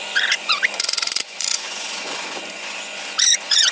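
Two short bursts of electric arc-welding crackle about a second in, as tack welds are struck on stainless steel railing tube. Short high squeaky chirps come before and after them, the loudest two near the end.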